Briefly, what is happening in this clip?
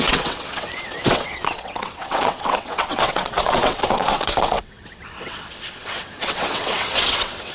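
Horse's hooves clip-clopping in a quick, uneven rhythm on a paved road.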